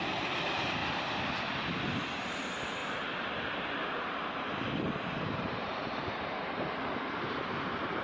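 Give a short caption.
Boeing 737-800 on final approach with landing gear down, passing low overhead.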